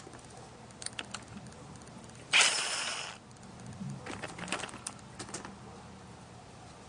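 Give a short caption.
Hand ratchet and socket working bolts on a Honda GX160 engine: scattered light clicks and metal clinks in short runs.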